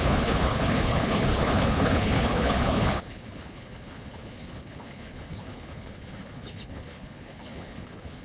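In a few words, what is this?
ambience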